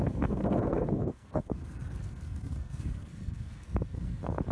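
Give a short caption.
Wind buffeting a phone microphone, a steady low rumble.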